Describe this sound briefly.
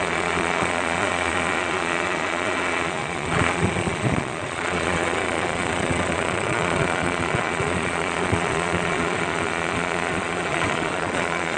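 Small electric motor and gears of a homemade toy tractor running steadily under load, its wheels spinning in mud while it pulls an overloaded brick trailer.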